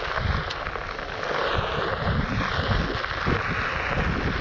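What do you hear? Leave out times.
Gusty wind buffeting the microphone of a rider on a moving Onewheel Pint electric board, over a steady rushing of the board's tyre rolling along a dirt trail.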